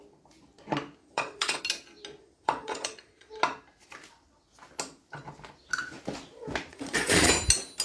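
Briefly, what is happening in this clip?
Steel spanners clinking and clanking against the injector fuel pipe union nuts of a Dorman 2RB diesel engine as the pipes are undone, in a string of short metallic knocks.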